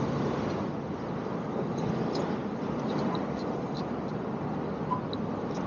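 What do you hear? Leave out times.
Street traffic: motor vehicles running and passing.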